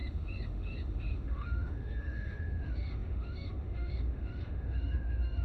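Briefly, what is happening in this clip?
Birds calling in a fast, regular series of short sharp notes, two or more calling over each other, with a few longer held whistles, over a low rumble of wind on the microphone.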